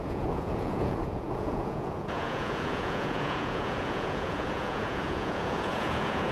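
Hurricane-force wind blowing hard as a loud, continuous rushing noise. About a third of the way in it changes abruptly to a brighter, hissier rush.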